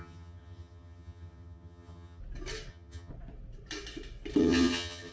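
Stainless steel ice bucket handled on a kitchen counter: a few light knocks and scrapes, then a loud metallic clank with a brief ring about four and a half seconds in as it is set down.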